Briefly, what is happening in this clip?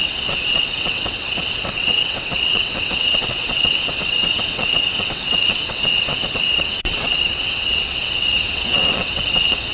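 Night chorus of crickets: a steady, high-pitched chirping that pulses evenly and without a break.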